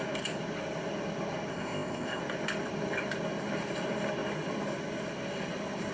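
A faint steady hum with a few short, faint clicks and knocks, as a plastic power plug is handled and pushed into its socket.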